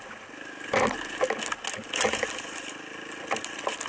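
Twigs and snow-laden branches snapping and brushing against the ride as it pushes along a narrow overgrown trail. The cracks come irregularly, several in a few seconds, over a faint steady hum.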